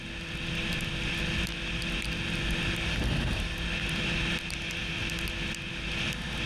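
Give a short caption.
Sport motorcycle cruising at a steady speed on a wet road: wind rush over the bike with the engine's even drone underneath.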